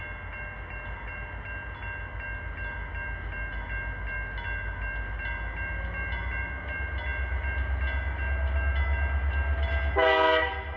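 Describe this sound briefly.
Railroad grade-crossing bell ringing steadily while an approaching train's low rumble grows louder.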